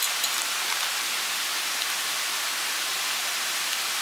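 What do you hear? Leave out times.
Steady rushing of a small mountain-stream waterfall.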